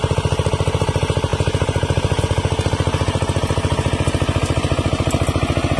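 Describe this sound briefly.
Kamco DI120 power tiller's 12 hp single-cylinder diesel engine running steadily under load while its rotary tiller churns hard, dry soil.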